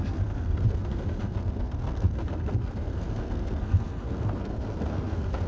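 Heavy rain drumming on a car's roof and windscreen, heard from inside the cabin: a dense, even patter of drops over a steady low rumble.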